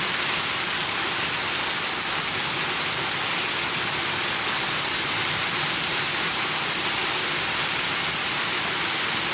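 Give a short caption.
Monsoon rain pouring down steadily, a dense, unbroken hiss with no let-up.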